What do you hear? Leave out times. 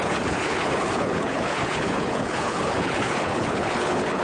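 Steady rushing wind noise on the microphone over the faint, even hum of vehicle engines running.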